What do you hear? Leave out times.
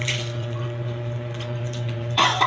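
Raw napa cabbage leaves being torn and bitten: small crisp crackles and clicks over a steady low hum.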